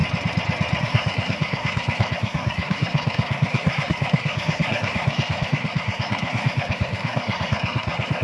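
A small fishing boat's engine running steadily with a fast, even putter, under a steady hiss.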